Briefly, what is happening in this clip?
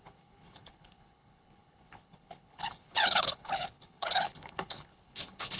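Engine-bay parts squeaking and scraping as hands work a bracket loose.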